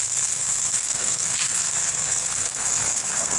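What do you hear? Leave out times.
Egg paratha frying in oil on a large iron tawa: a steady sizzle, with an occasional knock of the metal spatula.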